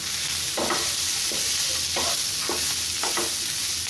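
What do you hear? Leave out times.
Strips of potato and jackfruit seed sizzling in hot oil in a non-stick frying pan.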